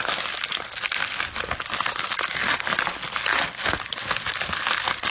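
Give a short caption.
Plastic mailer envelope being torn open along its perforation and crinkled by hand: irregular crackling and rustling.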